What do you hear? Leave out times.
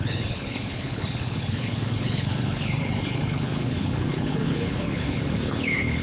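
Outdoor ambience.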